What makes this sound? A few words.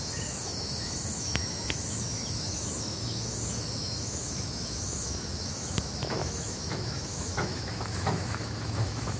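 insects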